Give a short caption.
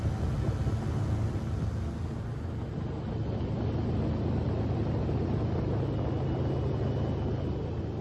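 Airboat engine and propeller running hard, a loud steady drone whose pitch shifts a few times as the throttle changes.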